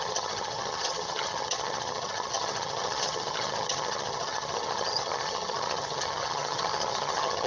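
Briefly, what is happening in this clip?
Film projector running: a steady mechanical whirring rattle with scattered faint clicks.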